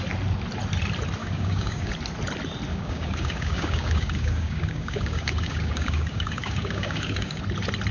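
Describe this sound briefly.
Water lapping and trickling against a bass boat's hull, over a low steady hum.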